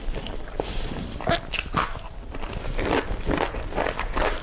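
Close-miked chewing and mouth sounds, an irregular run of short crunches and wet clicks from eating rice mixed with fried fish by hand, with fingers working the food on a steel plate.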